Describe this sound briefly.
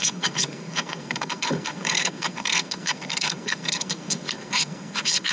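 Knife spine scraped again and again down a ferro rod (fire steel), throwing sparks into dry tinder to light a campfire.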